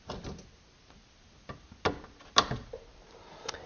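Plastic push-pin clips being pressed into a plastic underbody splash shield: about five faint clicks and snaps, the sharpest a little past two and a half seconds in.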